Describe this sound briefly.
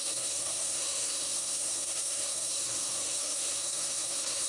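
30-watt fiber laser engraving an anodized aluminium AR-15 lower receiver: a steady high hiss from the pulsed beam marking the metal, over a constant low machine hum.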